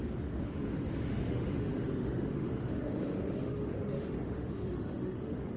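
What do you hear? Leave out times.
Spinning reel being cranked.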